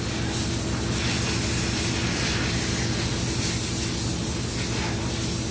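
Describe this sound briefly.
Steady machinery noise of a ship's engine room: a constant low hum under a loud, even hiss, with occasional brief handling rustles.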